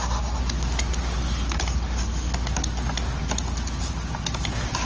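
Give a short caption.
Stylus nibs rubbing across the screens of Huion Kamvas GT-191 pen displays in long coloring strokes, with a couple of light clicks, over a steady low hum.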